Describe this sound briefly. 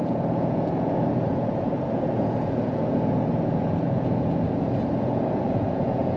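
Modified C8 Corvette's 6.2-litre V8, heard from inside the cabin, droning steadily at cruising speed along with road noise.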